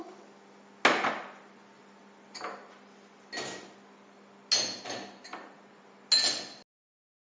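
Drinking glasses and a bowl being set into a dishwasher's upper wire rack: a string of about seven separate knocks and glassy clinks, some ringing briefly. The sound cuts off abruptly a little before seven seconds in.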